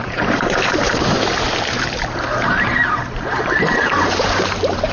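Snakehead thrashing and splashing at the water's surface on the frog lure, with a louder splash about four seconds in as the fish leaps clear of the water.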